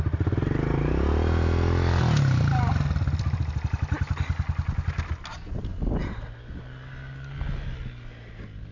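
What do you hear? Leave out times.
Trail motorbike engine revving up and down as it is ridden.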